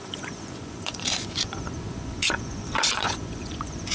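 A few sharp clicks and knocks, the loudest about three seconds in: sea snails being picked up with metal tongs and dropped into a plastic bucket.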